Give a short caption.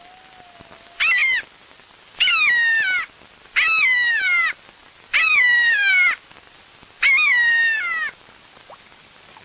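A bird of prey calling in flight.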